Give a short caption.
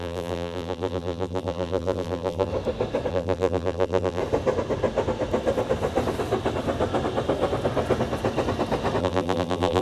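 Ffestiniog Railway narrow-gauge steam locomotive.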